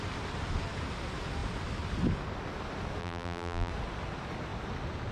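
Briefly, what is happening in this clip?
Wind buffeting the microphone over a steady outdoor hiss.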